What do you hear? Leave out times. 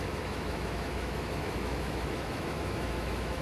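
Steady drone of a ship's engine room: running diesel machinery making a constant, even noise that is heaviest in the low end, with a faint steady hum.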